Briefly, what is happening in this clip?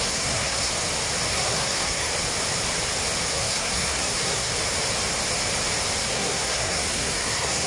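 Waterfall in heavy, muddy flow pouring over rock ledges: a steady, unbroken rush of water.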